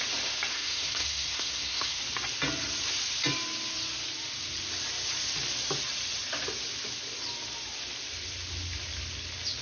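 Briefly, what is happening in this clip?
Shallots and garlic sizzling in a nonstick wok while a wooden spatula stirs and scrapes them. Sharp taps of the spatula against the wok leave the pan ringing briefly.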